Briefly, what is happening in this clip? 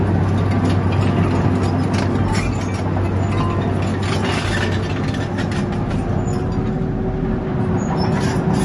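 Bulldozer's diesel engine running steadily under work, with frequent metallic clanks and scraping over it.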